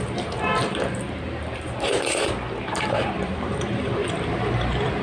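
Close-up eating sounds: fingers squishing boiled rice and dal on a metal plate, and mouth chewing. A louder, sharper sound comes a little over two seconds in.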